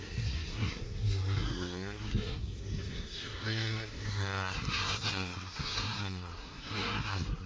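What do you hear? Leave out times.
MSH Mini Protos electric RC helicopter in flight: its rotor and motor whine runs throughout, rising and falling in pitch as it manoeuvres.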